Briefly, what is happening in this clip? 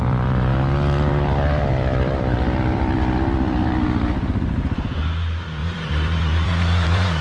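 Enduro dirt bike engine running under load on a trail, its pitch rising and falling as the throttle is worked.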